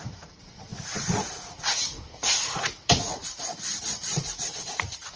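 Hands rubbing a glued fabric strip flat onto the edge of a paper page, with the paper shifting and rustling in a series of short swishes and a run of quick small ticks around the middle.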